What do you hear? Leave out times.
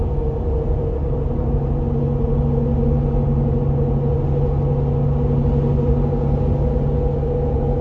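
Steady road noise inside a vehicle's cab cruising at highway speed: a low rumble with a constant engine and tyre hum, and a few brief knocks.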